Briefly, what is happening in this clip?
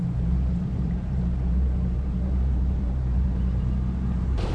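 A boat's engine running steadily with a low hum.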